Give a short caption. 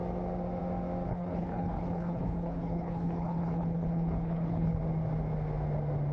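Race car engine heard from inside the cockpit, running hard at speed.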